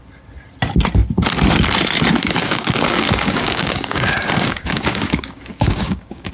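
Plastic bags crinkling and rustling as hands rummage in a storage bin and pull out a bag of gravel. The crackling is dense and continuous, with a brief lull about six seconds in.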